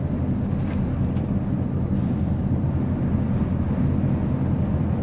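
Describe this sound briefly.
A 2002 Blue Bird CS transit bus's Cummins ISC six-cylinder diesel engine running steadily, heard from inside the passenger cabin.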